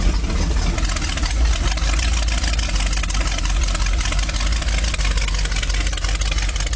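Ford 351 cubic-inch marine V8 running steadily on a test stand, exhausting through its water-cooled wet exhaust.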